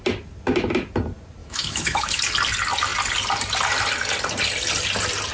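Water poured from a glass carafe into the water tank of a drip filter coffee maker: a steady splashing stream that starts about two seconds in, after a few light clicks.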